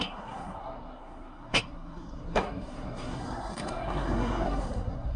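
Tow dolly wheel-strap ratchet clicking a few times: sharp, separate metallic clicks a second or more apart, with a low rumble swelling after the middle.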